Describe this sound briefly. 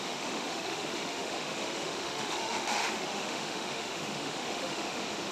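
Steady rushing hiss of a shallow stream over rocks together with a portable gas stove burning under a pan.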